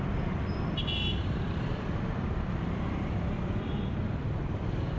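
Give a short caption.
Motorcycle riding through dense city traffic: steady engine, road and wind noise.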